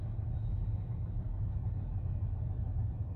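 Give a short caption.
Steady low rumble of vehicles.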